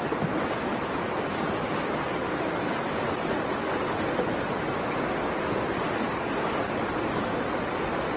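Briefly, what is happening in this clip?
Shallow rocky stream rushing steadily over stones and small riffles: a continuous, even sound of running water.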